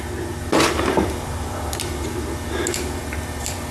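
Small metallic clicks of a screwdriver tip against the needle bearings and bore of a Muncie four-speed countergear: one sharper click about three quarters of a second in, then a few lighter ticks.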